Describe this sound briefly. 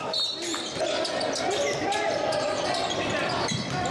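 Basketball game on a hardwood gym floor: the ball bouncing and dribbling, sneakers squeaking, and indistinct voices of players and spectators, echoing in a large hall.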